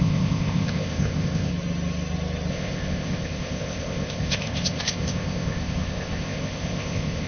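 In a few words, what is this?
car engine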